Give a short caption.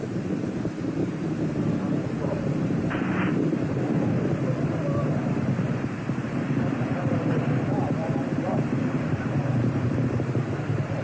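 Steady low rumbling roar on an old live TV news feed.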